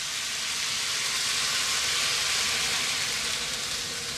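Water poured into a hot wok of stir-fry, hissing and sizzling as it hits the pan. The hiss swells towards the middle and eases a little near the end.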